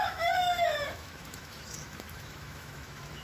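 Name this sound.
rooster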